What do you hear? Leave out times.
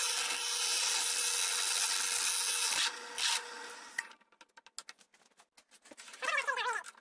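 Drill press spinning a wooden blank while a chisel cuts into it as a makeshift lathe: a steady scraping hiss of the cutting over the motor's hum.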